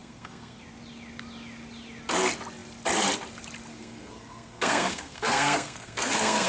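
Remote-controlled toy speedboat's small motor buzzing in four short bursts as the throttle is blipped, then running on steadily as the boat sets off.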